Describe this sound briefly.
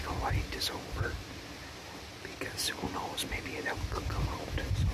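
A man whispering close to the microphone.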